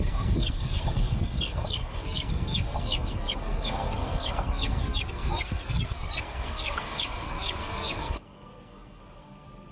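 Chicks peeping rapidly: short high peeps that fall in pitch, about three or four a second, over a low rumble. They cut off suddenly about eight seconds in.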